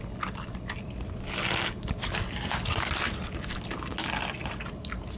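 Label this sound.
plastic packet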